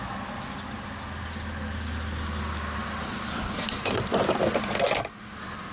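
A steady low hum inside a minivan's cabin, broken about three and a half seconds in by a second and a half of clattering clicks and rattles that end in one loud knock; after it the deepest part of the hum drops away.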